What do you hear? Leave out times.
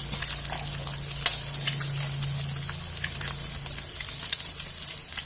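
Duck eggs frying in hot oil in a wok: a steady sizzle broken by scattered sharp pops and crackles.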